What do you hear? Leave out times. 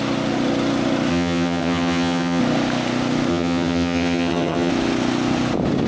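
Motorboat engine of the tow boat droning steadily far below, heard from high above along with wind on the microphone.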